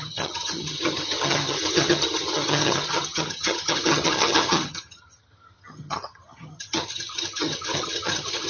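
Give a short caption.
Sewing machine stitching the darts of a blouse panel.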